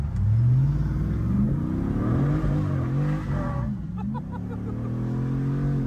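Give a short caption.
Swapped-in 392 Hemi V8 (6.4-litre) in a Jeep Gladiator accelerating.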